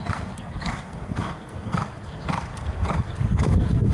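Hoofbeats of a horse trotting on arena sand, an even beat about twice a second. Near the end the sound grows louder, with a low rumble, as the horse comes close.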